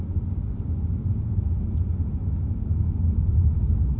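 Steady low rumble of a car's engine and tyres on the road, heard from inside the cabin while driving at a constant speed.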